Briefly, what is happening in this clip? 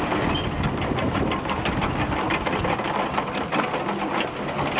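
Kubota U20 mini excavator's diesel engine running as the machine tracks down off a trailer and turns, with clanks and rattles from its tracks.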